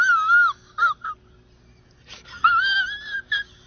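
A man crying in high-pitched, wavering wails. There are two drawn-out sobbing cries about two and a half seconds apart, each trailing off into short broken sobs.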